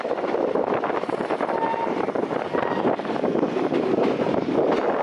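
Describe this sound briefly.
SE19 passenger train running on the track, heard from an open coach window: a steady rumble and clatter of wheels on the rails.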